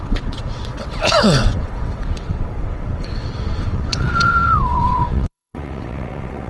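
A man whistling to himself: a loud downward swoop about a second in, then a held note that slides down a step about four seconds in, over a low rumble. The sound cuts out for a moment about halfway through.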